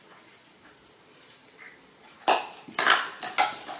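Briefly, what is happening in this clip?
Plastic baby feeding bottles knocking and clattering on a tiled floor.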